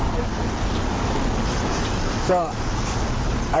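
Steady road traffic noise with a low rumble, with a few short snatches of a voice over it.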